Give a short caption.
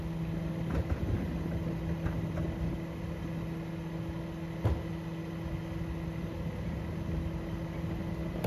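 Curbtender mini rear-loader garbage truck idling with a steady hum while its cart tipper dumps recycling carts into the rear hopper.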